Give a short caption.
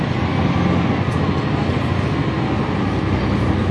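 Cummins ISL9 diesel engine of a 2011 NABI 40-SFW transit bus, heard from on board while the bus is under way: a steady deep engine drone with road noise.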